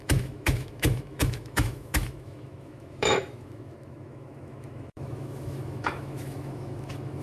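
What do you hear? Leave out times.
Lotus Biscoff biscuits in a zip-top plastic bag being pounded to crumbs on a stone countertop.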